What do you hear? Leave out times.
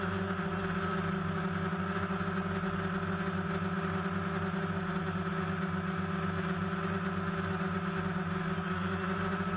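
Steady, even-pitched hum of a multirotor drone's motors and propellers, picked up by the camera riding on the drone.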